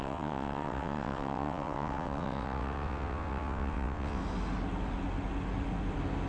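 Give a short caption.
Steady wind and rolling road noise from a road bike ride, picked up by the bike-mounted action camera's microphone.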